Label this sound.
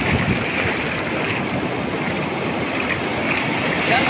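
surf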